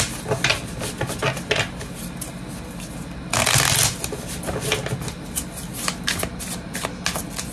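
A deck of tarot cards being shuffled by hand: two louder bursts of shuffling, at the start and about three and a half seconds in, with light card flicks and taps in between.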